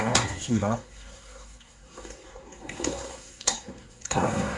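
A man's voice in the first second, then a light utensil click, and near the end a short slurp as ramen broth is drunk straight from the bowl.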